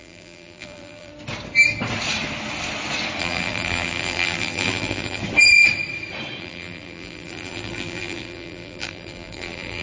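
Concrete paver block machine working: a steady low mechanical hum with scattered clanks, and two short, sharp metallic squeals, the first with a knock about one and a half seconds in and a louder one about five and a half seconds in.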